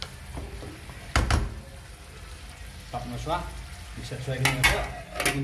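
A wooden spatula stirs a simmering curry in an aluminium kadai over a gas flame, with one loud knock against the pan about one and a half seconds in. Near the end a metal lid clatters several times as it is set onto the pan.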